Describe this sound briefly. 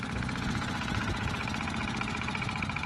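Single-cylinder diesel engine of a two-wheel walking tractor running steadily under heavy load as it drags a loaded trailer through deep mud.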